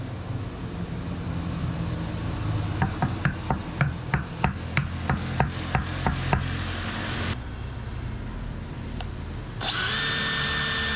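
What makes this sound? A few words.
cordless drill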